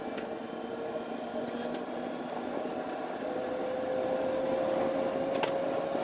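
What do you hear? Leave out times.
Electric train running on the rails, heard from the driver's cab: a steady rolling rush with a faint whine that slowly rises in pitch.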